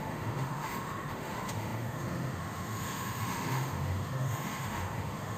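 Baorun P2 cordless pet hair trimmer running steadily with a very quiet, even buzz while clipping a Yorkshire terrier's coat.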